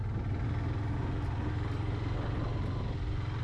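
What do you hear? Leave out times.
Yamaha motorcycle engine running steadily, with a continuous low rumble.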